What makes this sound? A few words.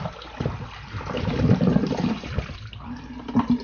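water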